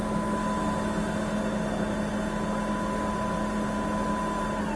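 Forcipol 1V grinder-polisher's platen motor running with a steady whine after start-up, winding down and stopping near the end. A steady low hum runs underneath.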